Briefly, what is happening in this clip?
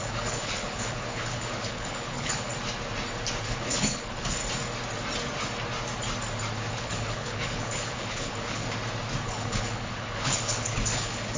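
Close-up eating sounds: chewing and mouth noises with scattered clicks and taps of cups and utensils on the table, over a steady low hum.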